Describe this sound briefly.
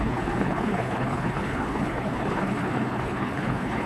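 Steady background hiss with a constant low hum, unchanging throughout: room noise picked up by the microphone.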